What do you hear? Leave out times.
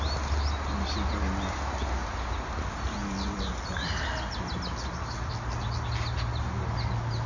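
Songbirds chirping and singing repeatedly in the trees over a steady low hum.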